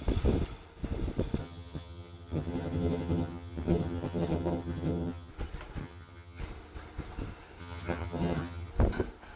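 CAT 320C hydraulic excavator working under load, its diesel engine labouring with irregular clanks and thuds as it digs a bucket of clay and swings it over. Heavy thuds near the start as the bucket bites into the pile, and again near the end as the load is dropped into the steel bed of a dump truck.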